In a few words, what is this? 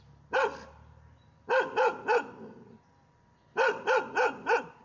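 dog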